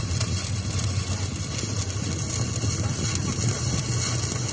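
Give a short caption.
Stick (shielded metal arc) welding on a steel excavator chassis: the electrode arc burning steadily as a continuous crackling hiss, with a low steady hum underneath.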